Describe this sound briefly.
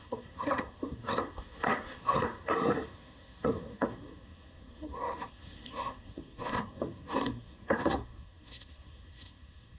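Fabric scissors cutting fringe into a cloth scarf.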